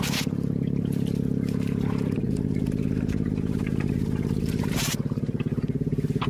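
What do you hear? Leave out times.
Small boat engine running steadily with a fast pulsing beat.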